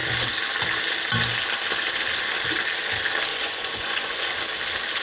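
Squid and vegetable fritters deep-frying in hot oil in a wok: a steady sizzling crackle as chopsticks stir them, with one light knock about a second in.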